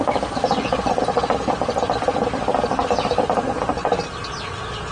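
Water bubbling in the glass base of a Sahara Smoke Solaris hookah as smoke is drawn through the hose: a fast, even run of small bubbles that stops about four seconds in, when the draw ends.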